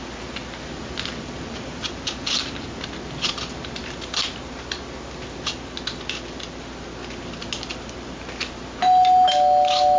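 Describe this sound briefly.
Short scraping strokes of a knife paring the skin off a potato, with light clicks on the cutting board.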